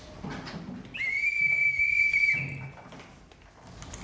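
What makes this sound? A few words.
whistle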